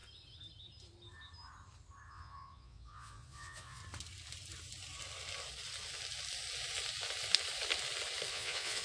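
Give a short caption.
Whole fish sizzling as it is laid on hot aluminium foil over a kettle grill.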